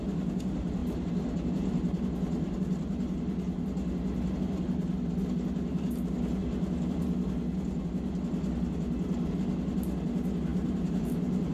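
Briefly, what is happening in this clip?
Diesel locomotive running along the track, heard from inside the cab: a loud, steady low drone with no change in pitch, and a few faint clicks scattered through it.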